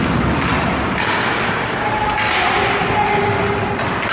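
Ice hockey game in an arena: sharp clacks of sticks and puck over a steady hum of the crowd, with the loudest bang near the end, such as a puck or player hitting the boards.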